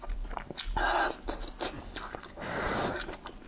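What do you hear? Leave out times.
Close-up mouth sounds of eating spicy noodle soup.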